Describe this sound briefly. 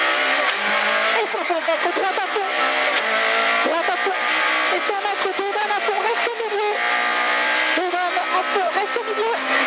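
Peugeot 106 F2000 rally car engine at full effort, heard from inside the cabin: the revs climb again and again and drop back at each gear change as the car accelerates hard along the stage. Many sharp clicks and knocks run through it.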